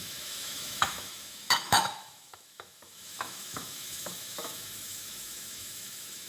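Shrimp and cauliflower sizzling in olive oil in a hot stainless steel frying pan. There are a few sharp knocks about one and two seconds in as the florets are tipped in from a bowl. The sizzle briefly dies down, then picks back up, with light clicks of a utensil stirring the pan.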